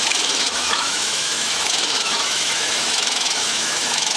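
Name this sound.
wood chipper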